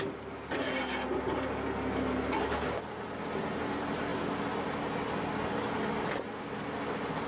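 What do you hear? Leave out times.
Old homemade tractor-PTO-driven hydraulic wood splitter running under load, with a steady hum from the tractor and pump. Several times the oak rounds crack and splinter as they split on the wedge.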